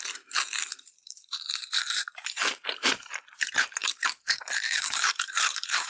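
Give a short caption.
Close-miked crunching and chewing of battered, deep-fried perilla tempura: a dense run of crisp crackles from bites, with chewing in between.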